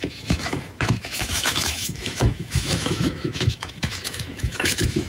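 Baseball trading cards being flipped one by one through the hands and set down, a run of faint, irregular ticks and soft slides of card on card.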